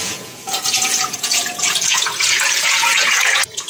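Water poured from a steel mug into a karahi pan, a splashing pour that starts just under a second in and stops about three and a half seconds in.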